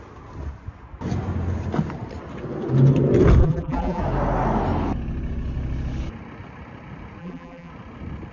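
Car and road-traffic sounds over several abrupt cuts, with a brief loud swell about three seconds in.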